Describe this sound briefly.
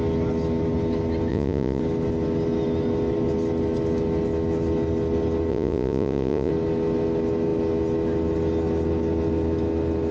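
Airliner cabin noise in flight: the steady drone of the engines and rushing air, with several held tones over an even low rumble.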